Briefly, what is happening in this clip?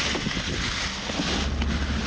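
Plastic garbage bags rustling and crinkling as they are pushed and pulled about inside a dumpster.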